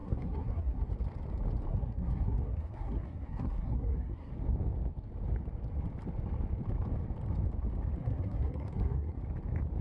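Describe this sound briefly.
Mountain bike descending a loose gravel track at speed: wind buffets the microphone over the rumble of knobby tyres on stones. Many small knocks and rattles come from the bike over bumps.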